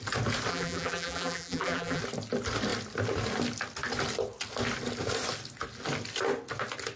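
Hands mixing and massaging raw goat meat chunks in spice seasoning in a pot: an irregular rubbing noise that stops shortly before the end.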